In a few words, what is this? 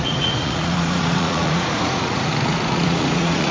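train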